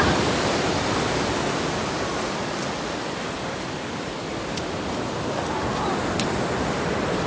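Ocean surf breaking and washing up a sandy beach: a steady rush of waves that eases about halfway through and swells again toward the end.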